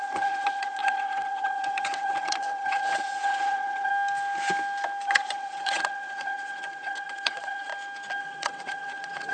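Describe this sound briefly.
Plastic dashboard trim and a wiring connector clicking and rattling as they are pried at and handled by hand, with a few sharper snaps. A steady high-pitched tone sounds throughout.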